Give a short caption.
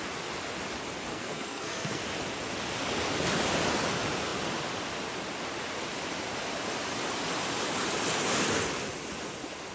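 Small waves breaking and washing up a sandy shore in shallow sea: a steady rush of surf that swells louder now and then as each wave breaks.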